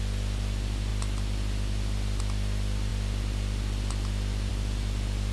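A few faint computer mouse clicks, spaced a second or more apart, over a steady low electrical hum.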